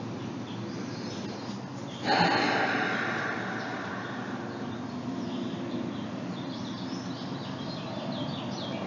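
A person's deep breath, audible close to the microphone about two seconds in, starting suddenly and fading away over a couple of seconds. Faint bird chirps over a low steady hiss in the background.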